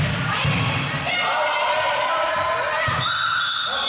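Volleyball rally: a sharp smack of the ball being hit at the net right at the start, then dull thuds of the ball and feet on the gym floor, under continual shouts and calls of the players.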